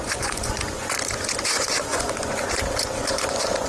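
Clear plastic packaging bag crinkling as hands squeeze and turn it, a stream of irregular small crackles with the cables rustling inside.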